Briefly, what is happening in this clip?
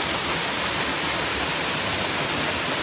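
A small waterfall pouring into a pool: a steady, even rush of falling water.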